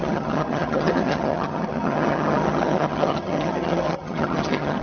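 Doosan DX55 mini excavator's diesel engine running under working load, with irregular metallic clanks and knocks from the digging work. The bucket is loose on its worn quick-coupler.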